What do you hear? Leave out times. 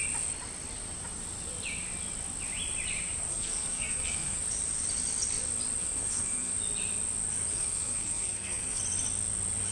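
Outdoor wildlife ambience: a steady high-pitched insect drone, like crickets, under scattered short bird chirps.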